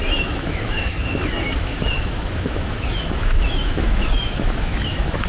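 Small birds chirping in quick, short repeated notes, over the walker's footsteps crunching on a gravel path.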